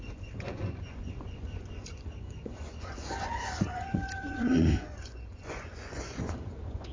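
A rooster crowing once, a call of about two seconds starting near the middle, over a steady low background.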